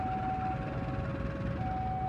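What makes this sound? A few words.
siren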